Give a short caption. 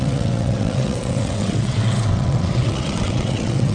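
Engines of lifted Chevy mud trucks running and revving as they churn through a mud bog.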